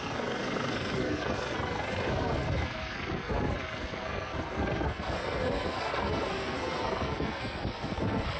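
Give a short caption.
Helicopter rotor and engine noise from a Coast Guard helicopter hovering close to a ship, mixed with gusty wind rushing on the microphone.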